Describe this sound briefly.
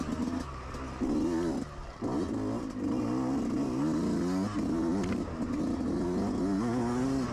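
Yamaha YZ125X two-stroke dirt bike engine revving up and dropping back over and over as the rider opens the throttle, shifts and backs off, with about eight rising sweeps in pitch.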